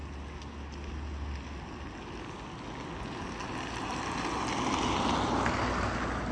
Sound effects > Vehicles
Car driving by. Recorded with a phone on a cold, cloudy day.
road, car